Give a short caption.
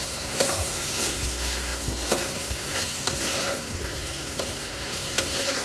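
Chopped vegetables and tomato sizzling in hot oil in a pan while they are stirred.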